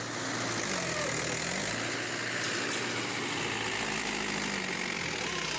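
Mahindra 575 DI tractor's four-cylinder diesel engine working under load, hauling a laden trailer through deep mud. Its pitch sags and picks up again a few times, at about half a second in and again in the second half.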